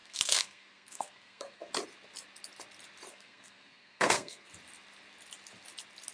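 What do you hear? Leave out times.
A cardboard trading-card hanger box being torn open and its plastic-wrapped card stack handled, with crinkling plastic and short crackles and clicks throughout.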